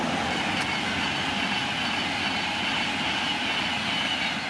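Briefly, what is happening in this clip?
High-speed passenger trains passing at speed.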